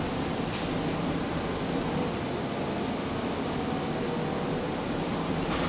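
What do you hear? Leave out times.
Inside a Gillig Phantom diesel transit bus: a steady hum from the running bus.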